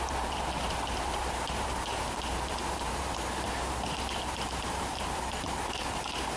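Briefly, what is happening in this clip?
Trojan electric golf trolley driving itself across a grass lawn.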